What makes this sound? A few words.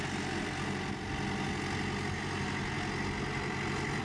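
diesel engine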